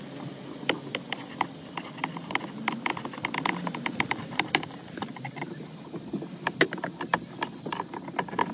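Screwdriver turning a screw into the plastic instrument-cluster hood of a Toyota Land Cruiser dashboard: a run of quick, irregular clicks and ticks in two spells with a short lull between.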